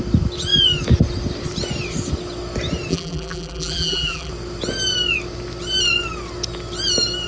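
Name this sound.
kitten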